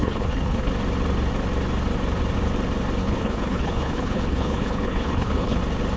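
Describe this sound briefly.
Off-road vehicle's engine idling steadily while the vehicle stands still.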